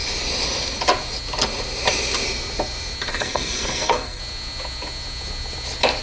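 A screwdriver working the small screws of a 5000-watt power inverter's terminal block: a handful of faint, scattered clicks, about six, with the sharpest about three and a half seconds in and another near the end.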